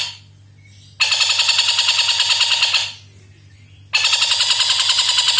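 Caged black-and-red broadbill (tengkek buto) giving its long, fast rattling 'ngekek' call of evenly spaced notes. It comes in bouts, breaking off twice for about a second.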